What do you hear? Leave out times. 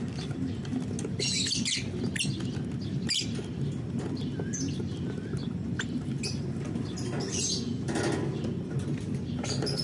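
Lovebirds giving short, high-pitched chirps and squeaks at irregular intervals, a few of them sharper and louder, over a steady low background hum.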